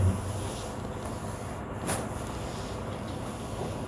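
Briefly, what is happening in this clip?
Garlic cloves frying in hot oil in an iron kadai: a steady, even sizzle.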